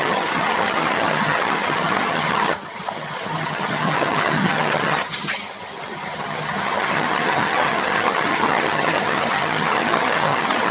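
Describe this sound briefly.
South American coatis giving short, very high-pitched squeals in a territorial dispute.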